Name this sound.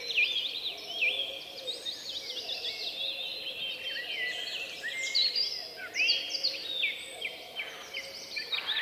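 birds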